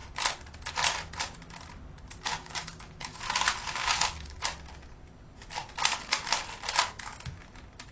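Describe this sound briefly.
Type C DIY 3x3 speedcube being turned fast during a timed solve.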